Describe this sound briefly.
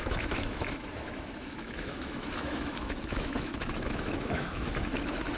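Mountain bike riding down a dirt trail: wind rushing over the microphone, tyres rolling on the trail, and the bike knocking and rattling over bumps.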